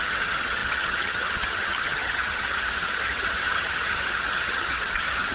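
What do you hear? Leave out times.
Fast-flowing mountain stream rushing steadily over rocks.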